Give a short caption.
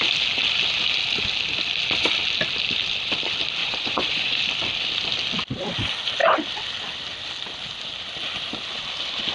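Masala-coated crab pieces frying in hot oil in a steel pan: a steady sizzle with scattered pops. A spatula stirs through the pan.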